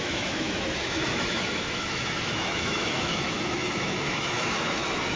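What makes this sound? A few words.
freight train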